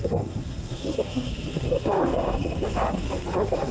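Loaded lorries passing on a highway: diesel engines running and tyres on the road make a steady low rumble, with uneven louder surges, the strongest about two seconds in.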